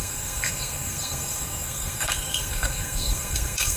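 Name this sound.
fishing rod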